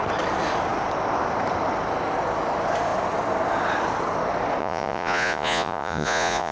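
Steady outdoor rumble and hiss of wind on a phone microphone, with a few short sounds about five and a half seconds in and a dull thump just after, the loudest moment.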